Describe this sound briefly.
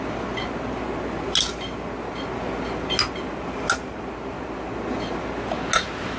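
Sharp clinks of small glass dishes knocking against a glass bowl as salt is tipped in: four short clicks.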